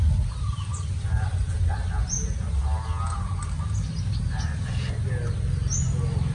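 Birds chirping a few short high notes, about two and five and a half seconds in, with faint squeaky calls in between, over a steady low rumble.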